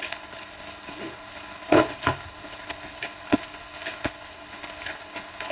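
A clock ticking faintly, about once a second. About one and a half seconds in, a plastic cream tube is set down on a wooden shelf: one sharp knock and a smaller one just after it.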